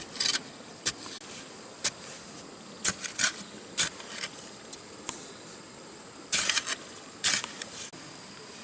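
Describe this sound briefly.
A metal-bladed digging tool on a long wooden handle stabbing and scraping into wet, sandy mud.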